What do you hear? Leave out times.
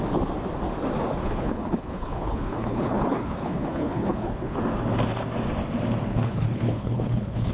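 Center-console fishing boats passing at speed on triple and quadruple outboard motors, a steady engine tone over the rush of hull and spray through choppy water, with wind buffeting the microphone.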